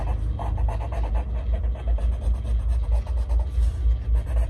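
Pencil scratching in quick back-and-forth strokes across cardstock laid over a stretched canvas, pressed firmly to transfer the graphite from the template's back onto the canvas.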